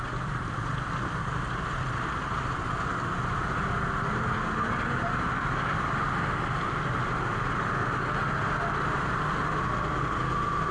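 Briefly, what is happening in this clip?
Motorcycle engine running steadily while riding at a low, even speed, with a steady rushing noise over it.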